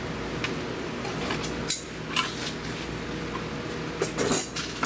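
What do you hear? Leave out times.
Metal tools and parts clinking and clattering as they are handled in a car's engine bay: a few separate clicks.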